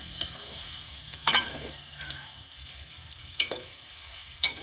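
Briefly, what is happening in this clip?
Sliced potatoes and onions frying in oil in a metal pot, sizzling steadily, while a metal spoon stirs them, scraping and clinking against the pot about a dozen times.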